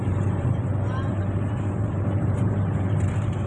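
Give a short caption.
Steady engine and road drone heard inside the cabin of a moving passenger van, with a constant low hum. A few short snatches of voices come through over it.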